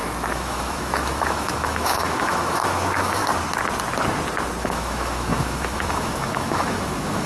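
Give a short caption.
Footsteps of a person walking over broken brick, concrete rubble and dry grass: an irregular run of light crunching steps, with a few louder ones.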